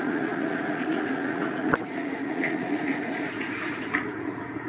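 Dishwasher running its wash cycle, heard from inside the tub: a steady rush of spraying water, with a single sharp knock about one and a half seconds in.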